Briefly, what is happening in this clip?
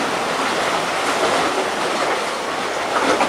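Sea waves washing with wind on the microphone.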